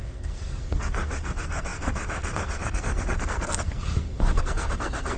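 A paintbrush scrubbing oil paint onto stretched canvas in rapid back-and-forth strokes, many per second, with a brief pause a little past four seconds before the scrubbing resumes.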